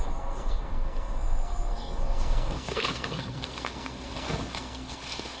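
Outdoor ambience with a low wind rumble on the microphone and a few faint, high bird chirps. About two and a half seconds in it changes to quieter rustling of clothing and a camping chair as someone sits down.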